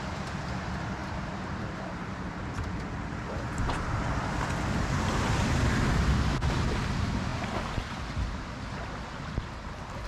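Hurricane wind and rain on the microphone and boat: a steady rush of noise that grows louder around the middle, with a few sharp ticks.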